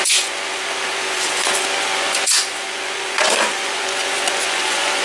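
A small cardboard product box handled in the hands: four short scrapes and rustles, the longest about three seconds in, over a steady background hum.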